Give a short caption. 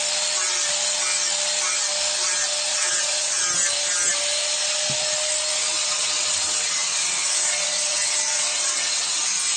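Electric angle grinder with a disc grinding into wood, its motor whining steadily under load with a slight waver as the disc bites.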